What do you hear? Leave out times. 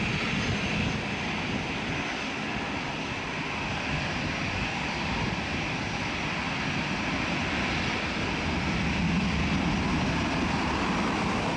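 Airbus A319-111's CFM56 turbofans running steadily at low taxi thrust as the airliner taxis and lines up on the runway.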